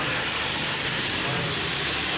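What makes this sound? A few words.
vehicle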